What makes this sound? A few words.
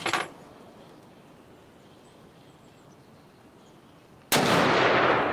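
rifle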